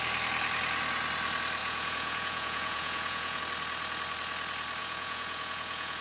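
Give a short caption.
Case 1840 skid steer's four-cylinder diesel engine idling steadily.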